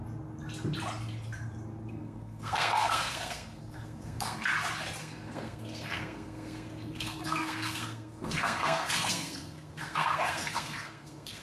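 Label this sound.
water splashing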